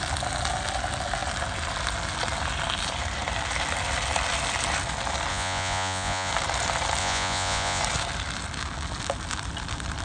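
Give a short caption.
Bacon rashers sizzling steadily in a small camping frying pan over a solid fuel block, with a few light clicks and scrapes as a spatula turns them.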